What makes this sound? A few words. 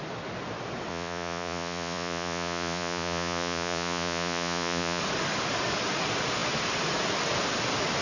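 waterfall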